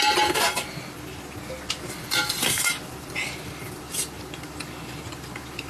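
Short knocks and clinks of tableware, basins and dishes set down and handled on a table: a cluster at the start and two or three more sharp clinks about two seconds in.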